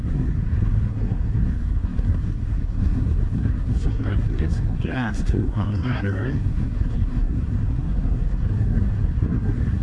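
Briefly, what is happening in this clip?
Yamaha V Star 1300 V-twin pulling away from a stop and accelerating up through the gears.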